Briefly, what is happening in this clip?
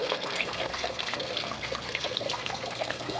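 Three-tier stone fountain running: water steadily trickling and splashing from the tiers down into the basin.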